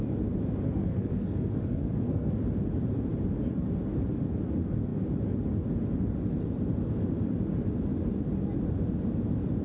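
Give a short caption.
Steady low rumble of cabin noise inside a Boeing 737-300 on final approach with flaps extended: its CFM56-3 turbofan engines and the airflow over the wing, unchanging throughout.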